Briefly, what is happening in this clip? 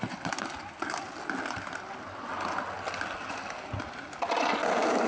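Irregular knocks and clicks as boys climb over a metal gate.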